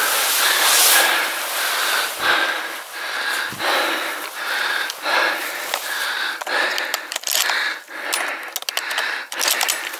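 Steady wading steps of a hunter in waders through wet bog grass and mud, about one and a half steps a second, with sharp clicks and crackles in the last few seconds.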